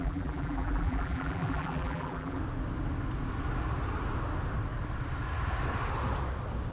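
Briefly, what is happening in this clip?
Bicycle dashcam audio riding along a street.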